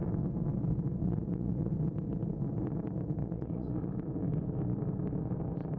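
Delta IV rocket climbing under its main engine and four solid rocket boosters, heard from a few miles off: a loud, steady low rumble shot through with sharp crackling.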